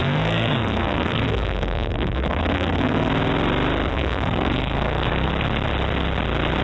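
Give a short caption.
Kawasaki Brute Force 750 ATV's V-twin engine through a Muzzy aftermarket exhaust, loud and close, revving up and down again and again as the quad works through a muddy water hole. A constant rushing noise runs under the engine.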